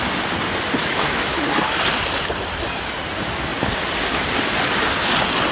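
Small sea waves breaking and foamy surf washing through shallow water, a steady rushing hiss that swells and eases, with the sea running high.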